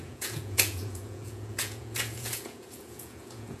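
Tarot cards being shuffled and handled, with about half a dozen short, sharp card flicks and snaps spread through the few seconds, over a faint steady low hum.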